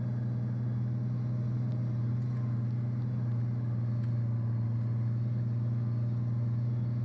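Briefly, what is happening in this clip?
International tractor engine running at a steady, even drone under load while pulling a chisel plow with 16-inch sweeps through sod, heard close up from the tractor.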